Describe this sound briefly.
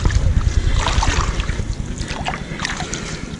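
Shallow seawater sloshing and trickling in a rock pool as hands grip and turn over a seaweed-covered rock, with small splashes and knocks.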